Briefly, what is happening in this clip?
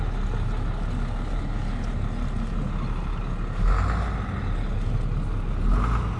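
Steady low rumble of motor vehicle traffic.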